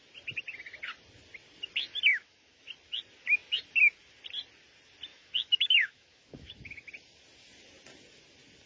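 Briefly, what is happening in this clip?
A small songbird calling over and over.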